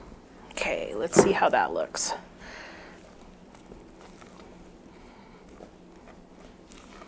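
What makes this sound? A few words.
hand mixer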